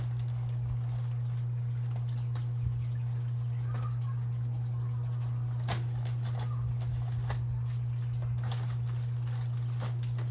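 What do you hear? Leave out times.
A loud, steady low hum runs under everything.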